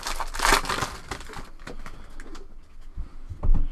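Foil wrapper of a 2017 Panini Prizm football card pack crinkling and tearing as it is pulled open by hand, loudest in the first second and a half, then quieter rustling as the cards are handled. A short thump comes near the end.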